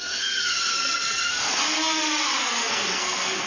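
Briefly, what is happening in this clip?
High-pitched metallic squeal as a long copper tube is pushed through the fin stack of an oil-cooler core. It rises and holds for a moment.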